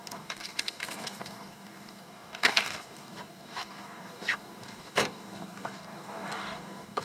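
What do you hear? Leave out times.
Scattered knocks and clatter of fishing rods and gear being handled in an aluminium boat.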